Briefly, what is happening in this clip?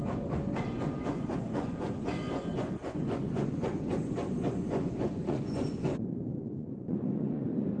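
Railway passenger coaches rolling along: a rapid clicking clatter of steel wheels over rail joints above a steady rumble.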